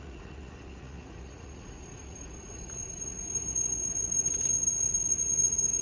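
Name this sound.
train brakes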